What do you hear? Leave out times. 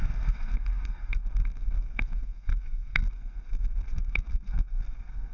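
Mountain bike riding down a rocky dirt singletrack: steady wind buffeting on the helmet-mounted microphone, with frequent knocks and rattles as the bike runs over rocks and roots.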